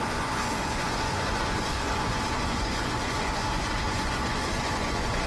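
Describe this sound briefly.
Freight train with empty covered hopper cars running at speed, heard from a vehicle pacing alongside it: a loud steady rumble of wheels on rail and locomotive engines.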